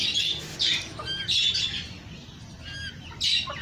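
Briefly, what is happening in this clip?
Birds squawking in a busy run of harsh, rapid calls.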